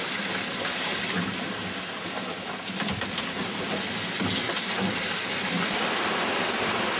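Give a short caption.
Water rushing and slapping around a sailing trimaran's hulls in rough seas, with wind on the microphone.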